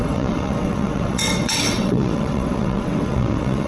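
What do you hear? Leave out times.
A metal spoon clinking against a bowl and a glass baking dish while spooning out a diced vegetable topping.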